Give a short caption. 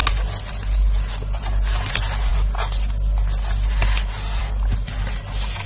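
A palm and fingers brushing and rubbing across a sheet of paper close to the microphone, a dry swishing hiss that swells and fades with each stroke, with a few small ticks. A steady low hum runs underneath.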